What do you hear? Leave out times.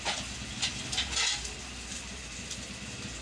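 Fingers tearing apart and handling cooked squid in sauce: a few short, scattered sounds.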